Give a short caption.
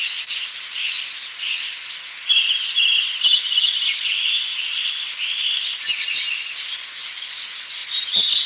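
Small songbirds chirping and trilling in a dense, continuous chorus.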